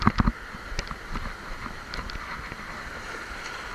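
Surf washing over rocks and wind buffeting the microphone, with scattered knocks and clicks from the spinning rod and reel being worked while a hooked fish is fought; the loudest knocks come just after the start.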